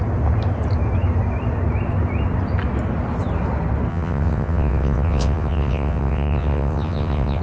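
Small birds chirping in short, repeated calls over a steady low rumble.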